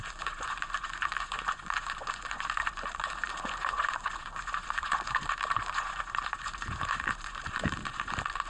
Juan-les-Pins, Antibes, France - Listening underwater
This is the sound underwater in a bay in Antibes where we snorkelled and swam. I don't know what all the tiny popping, crackling sounds are? Perhaps they are the sounds of tiny underwater creatures making bubbles under the water... barnacles perhaps? It sounds very alive and I think the splish at some point in the recording was made by a fish. It was lovely to stand in the sea at night and eavesdrop on all the life beneath its surface in the dark. Recorded in mono with just one hydrophone plugged into EDIROL R-09. Apologies for the handling noise when the tide dragged the microphone cable around, but editing this sound out ruined the rhythm of the waves, so I thought better to leave it in.
Provence-Alpes-Côte-d'Azur, France métropolitaine, European Union